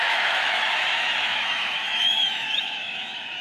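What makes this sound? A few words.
crowd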